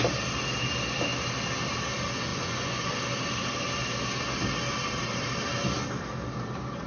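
Water hissing in a hot stainless-steel pot on an electric stove just after fresh water was poured in, a steady hiss that drops away about six seconds in.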